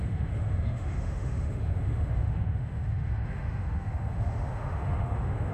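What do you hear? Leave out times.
Twin turbofan engines of an Embraer E175 regional jet at takeoff thrust as it lifts off and climbs away.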